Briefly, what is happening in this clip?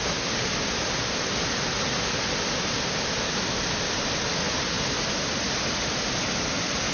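Waterfall: a loud, steady rush of falling water with no change throughout.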